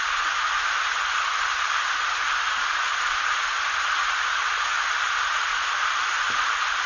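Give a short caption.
Small waterfall and stream cascading over rock ledges: a steady rush of water.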